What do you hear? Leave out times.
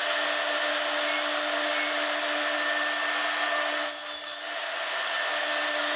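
High-speed electric spindle of a woodworking boring and routing machine running with a steady whine as its straight bit cuts slots into wooden blocks.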